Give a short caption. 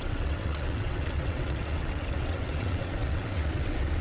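Chicken achari curry bubbling as it cooks down in a pot on the stove.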